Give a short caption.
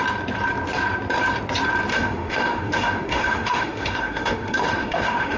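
Spatula stirring puffed lotus seeds (makhana) in a dry pan as they roast without oil until crunchy.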